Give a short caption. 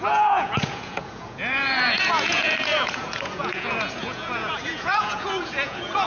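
Football players shouting.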